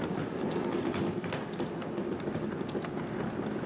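Someone walking across a hard tiled floor in a large hall: a steady low rumble with quick, irregular clicks several times a second.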